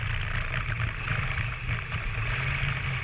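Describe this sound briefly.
Homemade crosskart buggy's Honda CBR1000 inline-four motorcycle engine running as the buggy is driven, heard from on board, revs rising and falling.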